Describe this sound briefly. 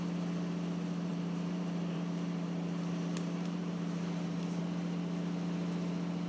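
Crane engine running steadily at constant speed, a continuous drone.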